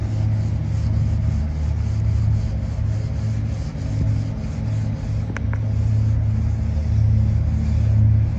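Steady low rumble with a faint hiss over it, and two light clicks about five and a half seconds in.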